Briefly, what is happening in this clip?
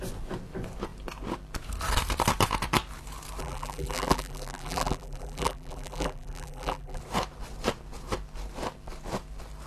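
Humidifier frost being bitten and chewed close to the microphone.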